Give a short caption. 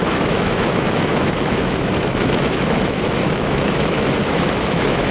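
Steady rush of wind and engine noise from a motorcycle riding at speed, with no change in pace.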